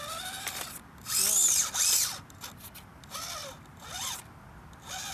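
Furitek Micro Komodo brushless motor in an SCX24 rock crawler whining, its pitch rising and falling with each burst of throttle. The loudest rev comes about one and a half seconds in, followed by several smaller ones.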